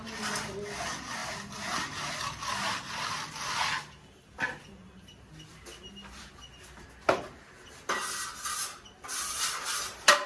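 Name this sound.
trowel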